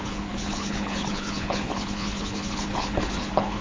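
Marker pen writing on a whiteboard: a run of short, faint strokes as a word is written out, over a steady low hum.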